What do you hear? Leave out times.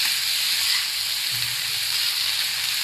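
Onions and oil sizzling steadily on a hot tawa while being stirred.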